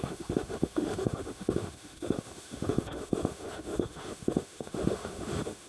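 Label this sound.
clothing rustle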